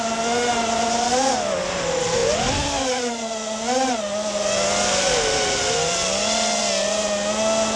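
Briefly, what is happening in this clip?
Whine of a 210-size FPV racing quad's four T-Motor F40 V2 2300KV brushless motors and Dal Cyclone propellers, heard from the onboard camera.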